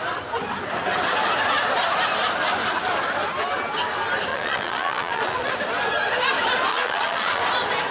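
Crowd laughing and chattering, many voices overlapping, a little louder from about one and a half seconds in.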